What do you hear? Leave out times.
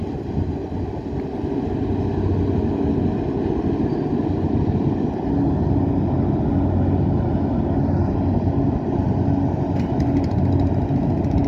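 Express passenger boats running fast on a river: a steady engine drone mixed with the rush of their wake.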